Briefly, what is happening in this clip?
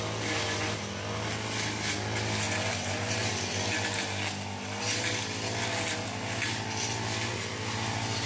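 Two petrol brush cutters running together while cutting grass and brush, their engine pitch rising and dipping continually as the blades take load, with scattered ticking hits from stems and debris.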